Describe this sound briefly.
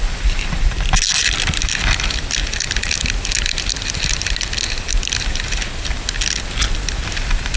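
Hands handling small fishing tackle: light clicks, scrapes and rustling from a plastic tackle box, a hook and a plastic bait packet.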